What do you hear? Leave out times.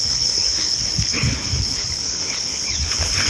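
Steady high-pitched drone of insects in a chorus, with a few faint low thumps underneath.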